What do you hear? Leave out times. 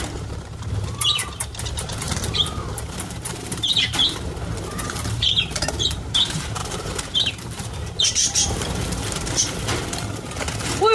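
Parrots' wings flapping in quick bursts as they flutter out of a small wire cage into an aviary, with short high chirps repeated throughout.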